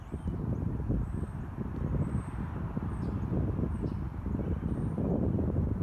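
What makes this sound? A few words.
wind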